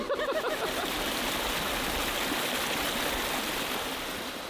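Steady rush of a shallow mountain river running over rocks, an even hiss of flowing water, with a short burst of a woman's voice in the first second.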